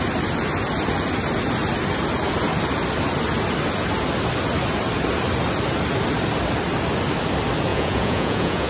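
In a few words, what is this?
waterfall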